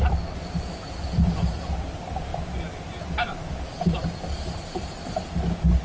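Uneven low rumble of a small boat sitting on the water, with a few faint short clicks.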